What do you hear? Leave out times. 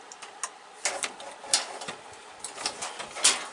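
Irregular clicks, taps and rattles of hands handling wire connectors and the plastic and sheet-metal parts inside an opened-up dryer.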